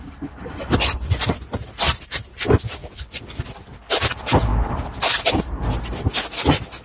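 Masking tape pulled off its roll in short rasping strips and pressed onto a wooden sign, with light knocks and rubbing as the sign is handled on a workbench.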